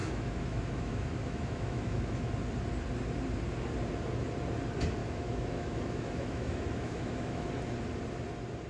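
Steady drone of a car ferry's engines heard from the open deck, mixed with a rush of wind and water and a faint steady whine; it fades out near the end.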